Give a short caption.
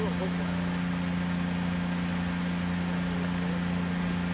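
Shrimp-pond aeration machinery: a motor running with a steady low hum.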